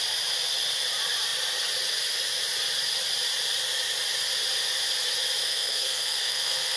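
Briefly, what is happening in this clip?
Steady high-pitched drone of an insect chorus in tropical forest, holding a few shrill tones that drop out and come back now and then.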